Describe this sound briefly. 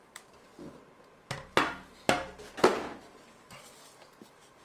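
Rustling and clattering of a toy gel ball blaster being handled out of its packing box.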